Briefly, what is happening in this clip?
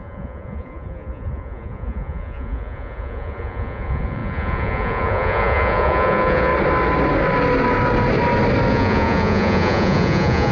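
Boeing 777-300ER's twin GE90 turbofans at take-off thrust as the jet climbs out and passes overhead.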